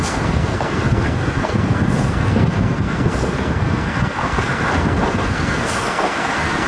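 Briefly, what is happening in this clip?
Kominato Railway KiHa 200 diesel railcar running along the line, heard from on board.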